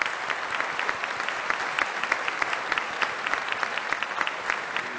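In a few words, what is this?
crowd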